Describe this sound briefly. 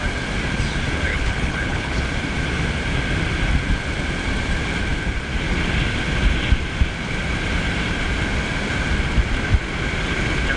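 Wind buffeting the microphone in a steady low rumble, with small waves washing onto the beach.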